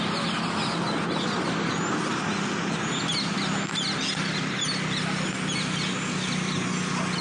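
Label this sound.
bird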